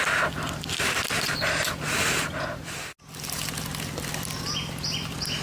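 Rustling and crackling handling noises from food being worked by hand. In the last second or so a bird chirps repeatedly, about three short chirps a second.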